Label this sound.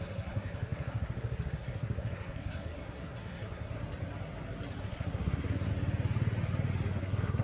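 engine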